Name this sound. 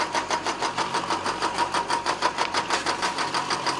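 backhoe loader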